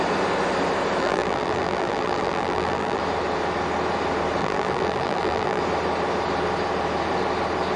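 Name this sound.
train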